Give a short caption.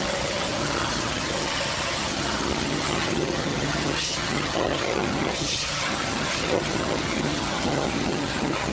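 Pressure washer jet spraying a semi trailer's wheels and tires: a steady loud hiss of water, with a faint steady hum underneath.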